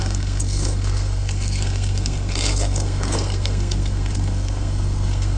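Steady low hum of room tone with faint soft rustles and small clicks from gum being chewed and its paper wrapper handled.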